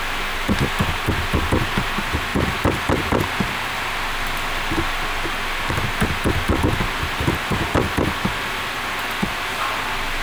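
Computer keyboard typing in two runs of quick keystrokes, each about two and a half seconds long, with a pause of about two seconds between them. A faint steady hiss lies underneath.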